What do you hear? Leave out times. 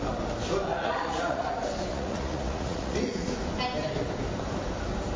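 Brief, indistinct voices of people greeting each other, over a steady low rumble.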